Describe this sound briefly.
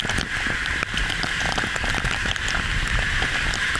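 Flash-flood waterfall pouring down into a slot canyon: a loud, steady rush of falling water, with a constant crackling spatter of spray.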